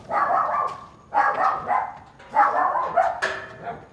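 A dog barking in three loud bouts about a second apart, with a short sharp sound near the end.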